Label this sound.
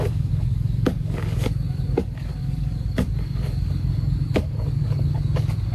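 motor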